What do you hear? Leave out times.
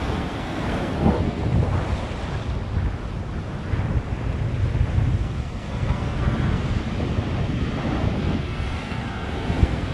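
Ocean surf breaking and washing over jagged rocks, swelling louder with each incoming wave, with wind buffeting the microphone.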